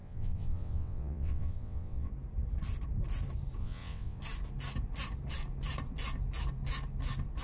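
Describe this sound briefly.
A hand ratchet with a 14 mm socket clicking as it turns the bolt of a 4G63 valve spring compressor, compressing a valve spring.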